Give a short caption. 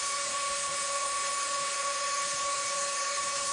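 CNC plasma table with a Razorweld 45 A plasma cutter cutting 3/16-inch mild steel plate: a steady hiss of the arc and air with a constant high-pitched whine.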